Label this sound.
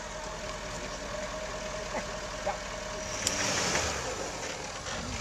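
truck engine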